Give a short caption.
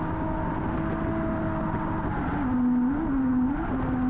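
Nissan Z33's 3.5-litre VQ V6 engine running hard at high revs on track, heard from inside the cabin.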